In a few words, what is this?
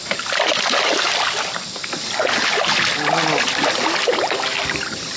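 fish splashing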